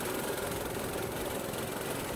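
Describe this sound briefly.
Go-kart's small engine running under throttle, heard from the driver's seat over a steady rushing noise.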